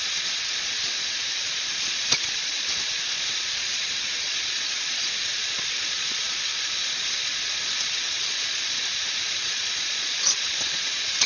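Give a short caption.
Steady high-pitched hiss of airliner cabin noise, with a faint steady whine running through it and a few light clicks.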